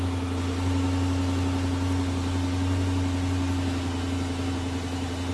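Steady low machine hum: a constant deep drone with a higher steady tone over it and a light hiss beneath, unchanging throughout.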